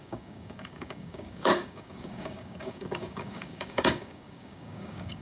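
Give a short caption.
Small phone-repair tools handled on an opened iPhone 6s and a wooden tabletop.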